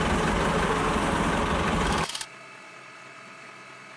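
A small city bus's engine idling with low rumbling street noise, cutting off suddenly about two seconds in; a faint steady hum follows.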